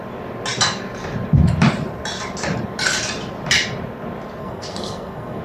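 Eating sounds: fingers and a plastic spoon scraping and picking at rice and fried food on a stainless steel compartment tray, giving a string of short crackly scrapes, with one dull knock against the tray or table about a second in.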